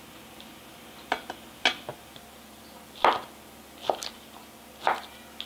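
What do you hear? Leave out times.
Wide-bladed kitchen knife chopping mango on a wooden cutting board.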